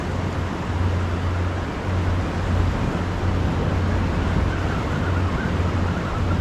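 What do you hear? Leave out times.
Steady low drone of a motorboat engine out on the water, heard over sea washing on the rocks and wind on the microphone.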